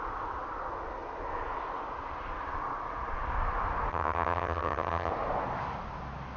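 Distant engine noise of something passing, swelling gradually to a peak about three and a half to four and a half seconds in and then fading, over a low rumble.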